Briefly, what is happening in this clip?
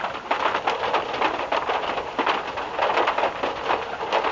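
Heavy rain on a VW Beetle's metal roof, heard from inside the car.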